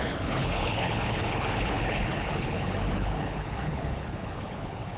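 A Hong Kong double-decker tram and street traffic rumbling past, a steady low vehicle noise with a faint high whine. It grows quieter over the last couple of seconds.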